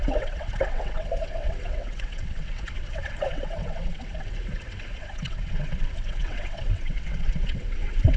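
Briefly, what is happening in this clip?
Muffled underwater sound from an action camera held below the surface while snorkeling: irregular water swishes and gurgles from swimming movement, over a faint steady high whine.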